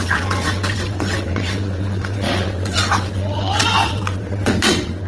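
A metal spatula scraping and clattering against a kadhai, repeated strokes as eggs are stirred and broken up into a tomato-onion masala for egg bhurji.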